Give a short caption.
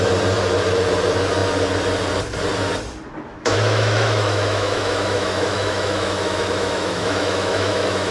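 Electric blender motor running, churning milk and frozen cherries; with the frozen fruit in the jar the machine seems to be labouring.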